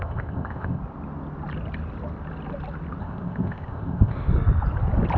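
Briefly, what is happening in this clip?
Canoe paddle strokes dipping and pulling through calm river water, with trickling and splashing, over a low rumble of wind on the microphone.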